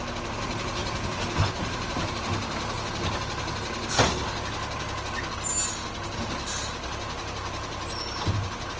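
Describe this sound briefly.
ACCO side-loader garbage truck running while its automated arm empties wheelie bins.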